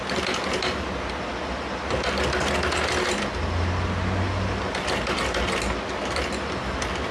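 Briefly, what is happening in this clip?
Sewing machine stitching a seam in short runs of rapid clicking.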